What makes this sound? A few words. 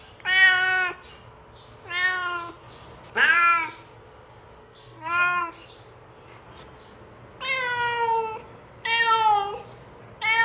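cat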